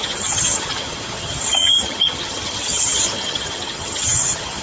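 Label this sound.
insect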